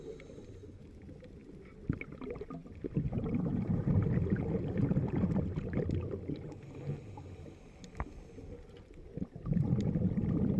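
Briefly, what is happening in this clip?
A scuba diver breathing through a regulator underwater.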